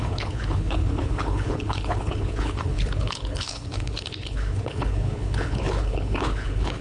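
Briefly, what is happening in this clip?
Close-miked chewing and biting of a mouthful of shrimp stir-fried with holy basil and rice, with many short irregular clicks and crunches.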